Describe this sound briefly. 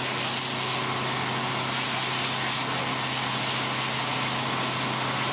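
A fire engine's pump engine running with a steady hum under a loud, continuous rushing hiss of hose streams and the fire.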